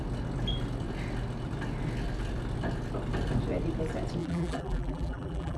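Monark cycle ergometer flywheel spinning steadily as it is pedalled with no resistance during the cool-down, a low, even whir.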